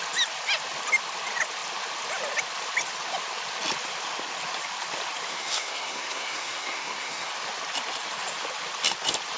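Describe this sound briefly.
Creek water running steadily over rocks, broken by frequent short splashes and knocks as a dirt bike is dragged and heaved about on the slick stones in the stream.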